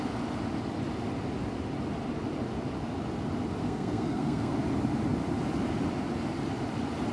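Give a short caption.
Ocean surf breaking at the shoreline and washing up over the sand: a continuous rushing that swells and eases as each set of waves comes in.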